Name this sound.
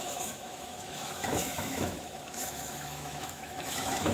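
stirring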